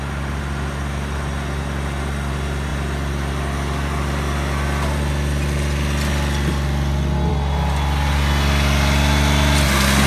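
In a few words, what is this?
greens mower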